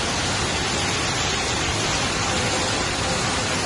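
Muddy floodwater rushing in a torrent over debris, a steady, loud, unbroken rush of water.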